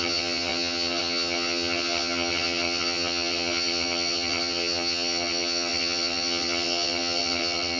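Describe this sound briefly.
10-inch benchtop bandsaw, slowed with a speed-reduction pulley kit, sawing through a 3/16-inch metal bar: a steady, unbroken whine of motor and blade cutting metal, holding several pitches.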